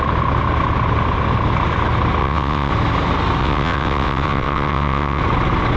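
Scania semi-truck's diesel engine running as the truck drives slowly by, a steady low rumble with a steady high tone above it.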